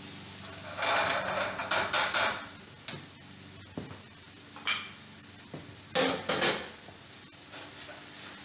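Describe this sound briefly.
Spatula stirring quinoa in gravy in a frying pan.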